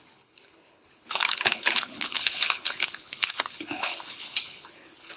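Plastic food packaging crinkling and rustling as it is handled, with small crackles and taps, starting about a second in and stopping shortly before the end.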